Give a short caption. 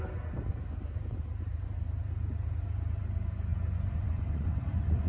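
Diesel freight locomotive's multi-chime air horn blowing for a road crossing as the train approaches.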